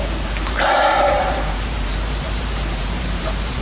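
A single audible breath of just under a second, about a second in, while nosing a glass of bourbon.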